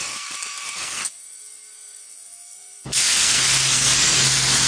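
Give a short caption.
Gravity-feed air spray gun hissing as it sprays primer, in several long bursts broken by short pauses, with a low steady hum under the longest burst.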